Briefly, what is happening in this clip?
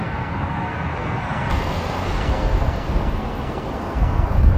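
Police emergency sirens.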